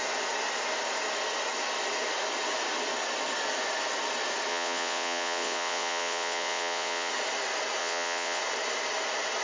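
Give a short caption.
Handheld hair dryer switching on and running steadily, blowing hot air onto a screen-repair patch to activate its heat-sensitive adhesive. A faint steady high whine rides over the rush of air.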